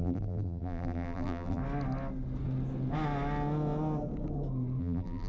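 Rally car engine running hard at high revs, heard from inside the cabin, its pitch climbing and falling back three or four times as the driver accelerates and lifts.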